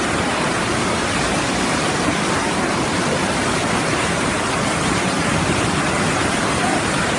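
Floodwater rushing fast and turbulently through a street, a steady, dense rush of water. A brief low thud comes near the end.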